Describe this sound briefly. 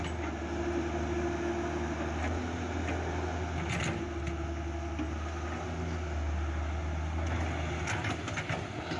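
Radio-controlled toy excavator running: a steady low motor hum with shifting mechanical whirring as it swings and works its arm, and a few sharp clicks.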